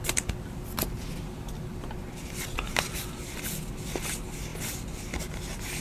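Baseball trading cards being flipped through by hand: faint, irregular soft clicks and slides of card against card.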